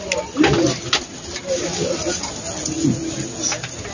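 A dove cooing, with a few sharp clicks and faint murmured voices.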